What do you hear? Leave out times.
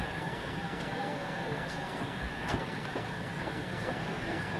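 Cabin noise of a JR West 221 series electric train pulling away from a station.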